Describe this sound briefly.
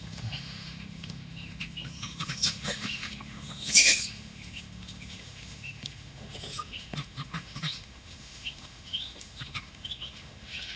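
A troop of gray langurs feeding on fruit on dry ground: scattered rustling and small clicks with faint high squeaks.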